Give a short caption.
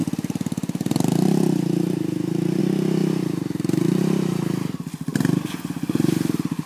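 Yamaha Raptor 660 quad's single-cylinder four-stroke engine running while ridden through mud, the throttle opened in repeated surges.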